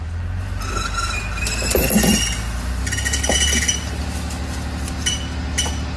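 Metal rigging (chain and snatch-block hardware) clinking several times with short ringing tones, thickest in the first half and again briefly near the end, over a low steady hum.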